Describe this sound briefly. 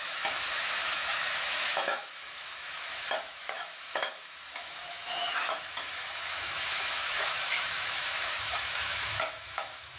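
Yakisoba noodles and sliced sausages sizzling in a nonstick frying pan while a spatula stirs and tosses them, scraping and tapping the pan.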